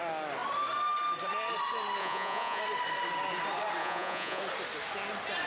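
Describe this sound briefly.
Spectators in a gymnasium: many overlapping voices talking and calling out.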